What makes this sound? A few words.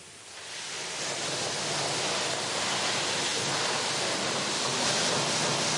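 noise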